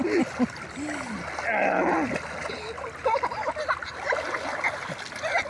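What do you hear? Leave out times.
Water splashing as people bathe and play in a flowing river, over the steady rush of the current, with a few brief shouts and cries.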